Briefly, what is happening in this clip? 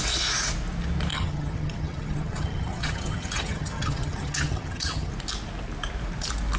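Close-miked eating sounds: wet chewing and biting of braised pork and rice, with many small mouth clicks and smacks and a few short, louder rushes of noise.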